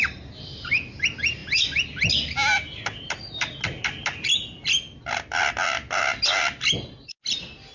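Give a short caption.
Male Javan myna singing: rapid runs of sharp clicking and chattering notes mixed with harsh squawks, broken by short pauses.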